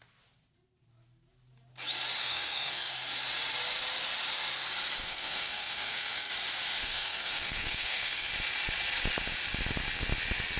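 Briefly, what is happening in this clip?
Electric grinder with an abrasive cutting disc cutting through metal.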